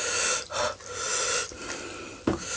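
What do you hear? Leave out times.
Close-miked eating sounds: chewing and sucking on meat pulled from a cooked lamb's head, with breathing through the nose.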